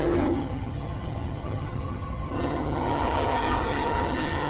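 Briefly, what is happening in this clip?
Diesel freight locomotive's air horn sounding three blasts as the train passes: a long blast, a shorter one that slides down in pitch, and another long one that sounds lower than the first.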